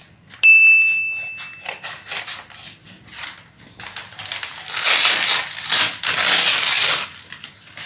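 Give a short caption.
Brown paper courier bag crumpled and torn open by hand.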